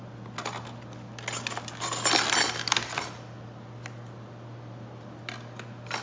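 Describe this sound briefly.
Light clicks, clinks and rustling of household items and plastic-wrapped packages being handled, louder in two short spells, over a steady low hum.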